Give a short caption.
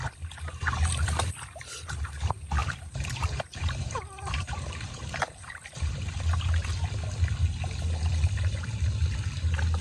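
Water sloshing and trickling in a plastic basin as hands swish it over and around a baby monkey being bathed, with irregular small splashes.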